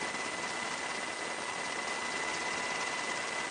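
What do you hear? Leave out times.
Steady helicopter noise heard from aboard: a constant rush of engine and rotor noise with a steady high whine from the turbine and gearbox.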